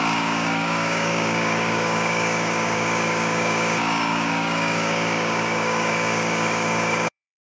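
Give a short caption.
Benjamin PCP air compressor running steadily while it fills a PCP air rifle's air reservoir to about 300 bar.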